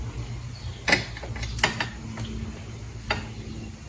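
A few separate light metallic clicks and taps of a hand tool working at the bolts of a rear brake caliper adapter bracket, over a faint low hum.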